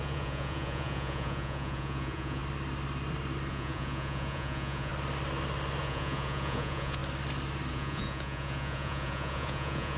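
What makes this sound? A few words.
chainsaw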